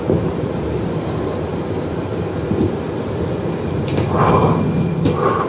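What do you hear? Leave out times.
A man puffing on a cigar and breathing the smoke out through his nose (a retrohale): a soft, steady breathy rush.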